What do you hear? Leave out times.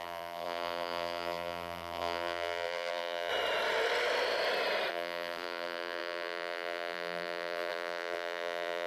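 Radio-controlled model construction vehicles running: steady motor and gear whine, with pitch rising and falling as they drive and work.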